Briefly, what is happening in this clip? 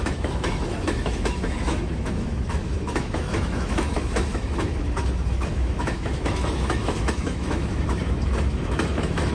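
Freight train cars rolling past at close range: a steady, loud rumble of steel wheels on rail, with a continuous stream of clicks and clacks from the wheels.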